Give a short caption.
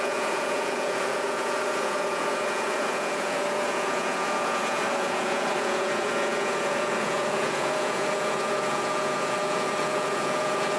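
Butfering 240 long-belt sander switched on and spinning up to speed.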